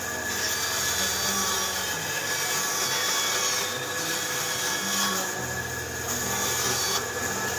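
A small bench-mounted electric motor used as a sander runs with a steady whine while wooden spoon blanks are pressed against it, a rough rasping that swells and drops back several times as each piece is worked.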